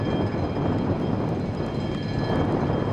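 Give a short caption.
A loud, steady engine drone: a low hum with several high, steady whining tones over a rough rumble.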